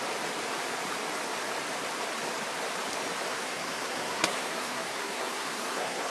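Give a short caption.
Shallow stream rushing steadily over stones.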